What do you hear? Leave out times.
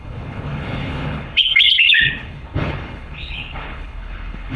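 Caged red-whiskered bulbul singing: two loud, quick phrases of several sharp notes.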